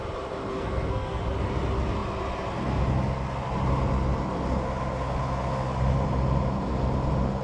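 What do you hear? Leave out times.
Car on the move: steady engine hum under road and wind noise.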